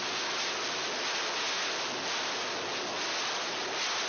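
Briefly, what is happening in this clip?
Fighter jet engines on a carrier flight deck, loud throughout.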